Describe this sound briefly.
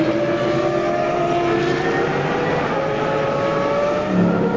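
Formula One V10 engines running at reduced pace behind the safety car.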